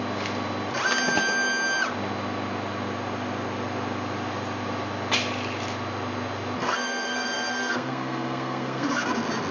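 Stepper motors of an X-Carve CNC router driving the gantry through a dry run of the toolpath, a steady hum that shifts pitch in steps as each move changes. A higher whine joins twice, each time for about a second, near one and seven seconds in.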